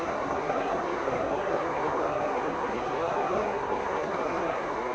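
Steady rush of a fast-flowing river, water running over a shallow rippled stretch.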